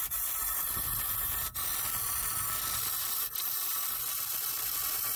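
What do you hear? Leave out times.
Aerosol can of Sea Foam Spray hissing steadily through its extension straw into an engine's valve cover.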